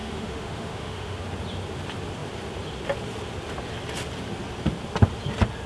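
Honeybees buzzing steadily around a freshly closed hive. Near the end come a few sharp knocks as the metal outer cover is set on the hive.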